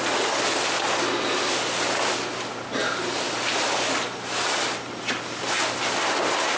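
Soft, on-and-off rustling of a heavy winter jacket's fabric being swept aside and pinned back, a little louder near the end.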